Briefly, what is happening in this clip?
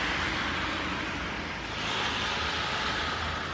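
Street traffic ambience with a steady low rumble.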